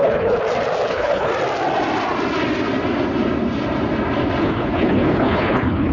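JASDF F-15 fighter's twin F100 turbofan engines passing low overhead and climbing away: loud, continuous jet noise that sweeps and ripples in pitch as the jet goes by.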